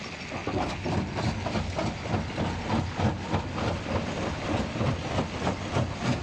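Jaw crusher running and crushing stone: a steady low hum with a rhythmic clatter of rock breaking, about three pulses a second. It grows louder from about half a second in.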